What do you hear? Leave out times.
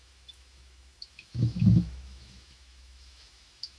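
Hot deep-fryer oil crackling faintly, with scattered sharp little pops and clicks, over melted plastic cups in the fryer basket.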